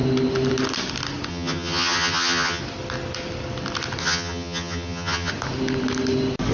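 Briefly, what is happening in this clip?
Plastic 4x4 V-Cube puzzle cube being turned and handled.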